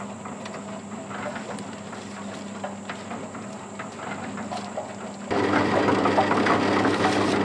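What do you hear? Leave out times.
Hammer blows in two runs: about four strikes.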